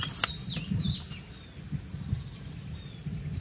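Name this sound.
bird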